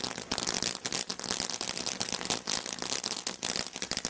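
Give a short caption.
Glow Worm Party firework fountain crackling densely and rapidly, a fast run of sharp pops from bursting crackle stars.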